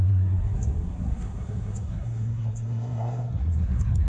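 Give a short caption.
Wind rushing over the camera microphone in flight under a tandem paraglider.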